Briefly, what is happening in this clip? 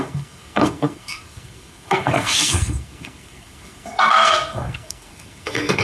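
Plastic parts of a Zelmer Wodnik washing vacuum cleaner being handled with the motor off: irregular clicks, knocks and rubbing as the detergent bottle is taken off its socket, a cap is fitted, the lid is worked and the hose end is picked up.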